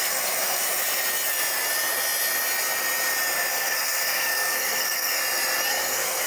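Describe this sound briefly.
Cordless plunge saw cutting along a guide rail through a 48 mm stack of laminated wood board and MDF at its full 46 mm depth, a steady sawing noise with a high whine held throughout.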